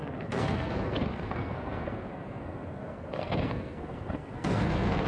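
Aerial fireworks shells bursting in the sky: a sharp bang about half a second in and another near four and a half seconds in, a smaller bang between them, and a continuous low rumble and crackle between the bursts.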